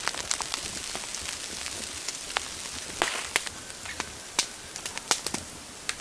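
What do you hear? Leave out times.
Wood campfire crackling, with irregular sharp pops over a faint steady hiss.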